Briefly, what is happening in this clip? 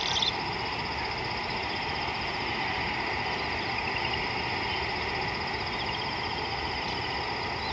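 Wild birds calling.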